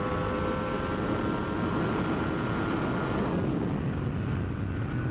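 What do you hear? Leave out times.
Yamaha R1's crossplane inline-four accelerating hard under full throttle, its note climbing and broken by quick upshifts.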